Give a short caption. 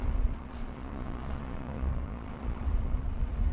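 NJ Transit diesel locomotive hauling passenger coaches slowly past, engine running with a steady low rumble.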